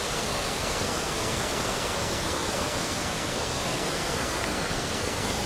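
Mae Ya waterfall, a tall multi-tiered cascade running full at the end of the rainy season, giving a steady, even rush of falling water.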